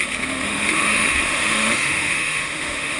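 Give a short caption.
Motocross bike engine ridden hard.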